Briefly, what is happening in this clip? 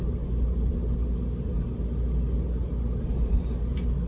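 A steady low rumble.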